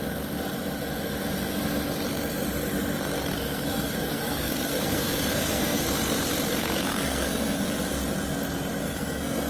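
Hot-water pressure washer at work: a Whisper Wash Classic surface cleaner's spinning spray bar hissing steadily on concrete over the constant drone of the rig's Kubota diesel engine.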